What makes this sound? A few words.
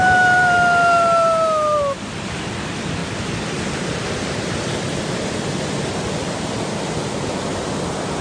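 animal call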